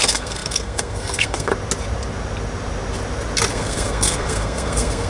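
Pokémon trading cards and booster-pack wrapper being handled: a brief rustle at the start, then a few scattered soft clicks over a steady low hum.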